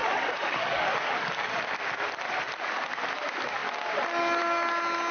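Crowd of basketball spectators and players clapping: dense, rapid applause. About three and a half seconds in, a steady pitched tone joins in over the clapping.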